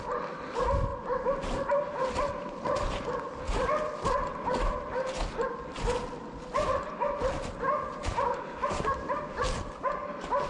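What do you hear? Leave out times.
Slovak hounds barking and yelping in a steady, unbroken chorus, with many sharp yips throughout.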